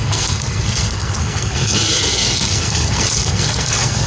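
Steady low wind rumble on the microphone, with a brief hissing rustle about two seconds in and a couple of faint clicks after it.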